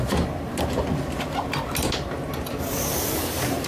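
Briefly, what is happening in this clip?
A few light clicks from a doorknob and door latch being worked.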